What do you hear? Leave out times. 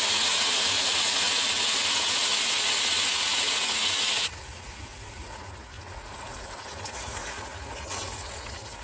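Canned diced tomatoes and their juice hitting hot oil and garlic in a stainless-steel pan.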